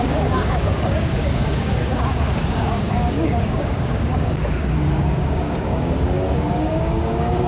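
Street traffic with a steady low rumble. From about four and a half seconds in, a vehicle engine climbs slowly in pitch as it accelerates, and faint voices come and go.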